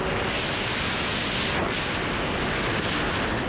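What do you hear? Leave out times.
Heavy wind rushing over the microphone on a sport bike at high speed, with the Honda CBR1000RR's inline-four engine faintly audible underneath as a steady drone.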